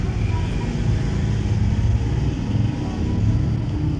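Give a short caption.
Shiny chocolate-bar wrappers crinkling and rustling as they are handled over a pile of wrapped bars.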